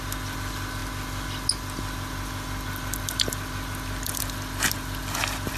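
Chrome faucet on a homemade wood-fired water heater's tank being opened: a few sharp clicks and taps, the sharpest about two seconds in. Near the end water begins to splash out of the spout.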